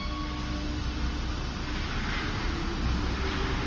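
Paris Métro MF77 train pulling out of the station: a steady motor whine that stops about a second in, over a continuous low rumble of wheels on rails. A second MF77 train arriving on the other track adds growing rail noise in the second half.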